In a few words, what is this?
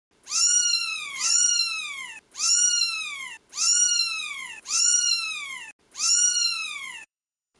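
kitten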